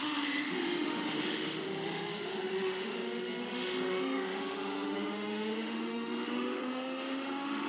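Several Legends race cars with four-cylinder Yamaha motorcycle engines running at speed around the track, their overlapping engine notes sliding up and down in pitch as they pass and accelerate.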